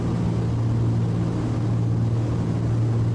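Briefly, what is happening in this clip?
Cabin drone of a Cessna T303 Crusader's twin piston engines and propellers in cruise: a steady low hum with fainter overtones over an even hiss, with no change in speed or power.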